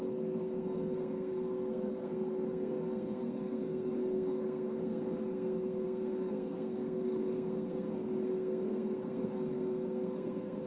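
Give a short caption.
Airliner's turbofan engine running steadily at low thrust while taxiing, heard from inside the cabin: an even rumble with two steady humming tones and no change in pitch.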